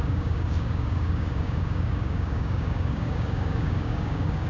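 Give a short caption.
Steady low rumbling background noise, with a few faint, scattered clicks and taps of hand-work on parts inside a truck door.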